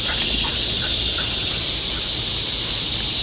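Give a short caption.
Steady high-pitched buzzing of a summer insect chorus, with a few faint short chirps scattered through it.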